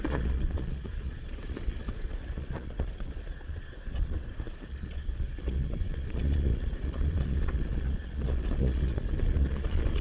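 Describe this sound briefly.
Hope HB160 mountain bike ridden fast down a dirt and rock trail: a steady heavy rumble of wind on the microphone and tyres on the ground, with sharp rattles and knocks as the bike hits rocks.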